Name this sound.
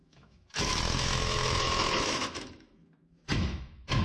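impact wrench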